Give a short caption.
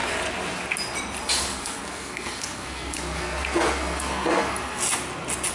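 Someone eating noodles with plastic chopsticks from a bowl: light clicks of the chopsticks against the bowl.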